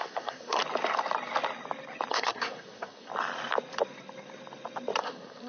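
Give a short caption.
Precision screwdriver working the tiny screws inside an opened iPhone 8 Plus: irregular small metallic clicks and taps as the bit seats, turns and lifts screws off the phone's internal bracket.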